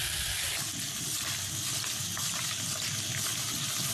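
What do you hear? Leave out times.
Gloved hands squeezing and mashing peeled bananas in a basin of water: a steady, irregular splashing and squelching of water and pulp.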